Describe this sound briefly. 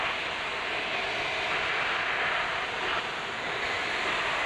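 Steam train noise from the Picnic Train hauled by D59 class steam locomotive 5917: a loud, steady rushing sound with no clear exhaust beat.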